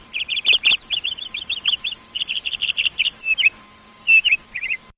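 A bird chirping: a fast run of short, high chirps, several a second, that breaks up into a few scattered notes and stops about a second before the end.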